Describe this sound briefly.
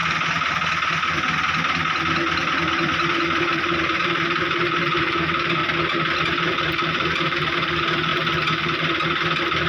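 Diesel engines of a CAT mini excavator and a concrete mixer truck running steadily together as the excavator loads material.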